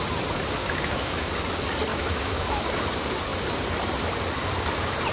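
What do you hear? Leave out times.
Small woodland stream flowing over a shallow sandy bed, a steady rush of water.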